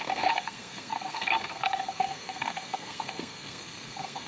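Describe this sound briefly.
Young water buffalo butting heads, their horns clacking together in irregular bursts of sharp knocks, over a steady hiss.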